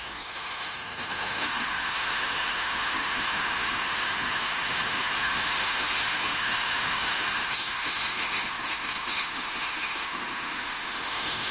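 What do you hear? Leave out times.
Foredom flex-shaft rotary carver with a coarse-grit green Saburrtooth bit grinding into a wooden 2x4 bear carving.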